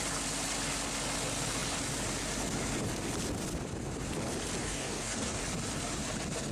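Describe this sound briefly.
Hydroseeder running: a steady engine hum under loud rushing water filling the mixing tank and the churn of the agitator.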